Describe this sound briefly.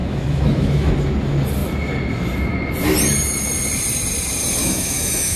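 Berlin U-Bahn subway train running through a tunnel, heard from an open-top car: a loud, steady rumble of wheels on rails.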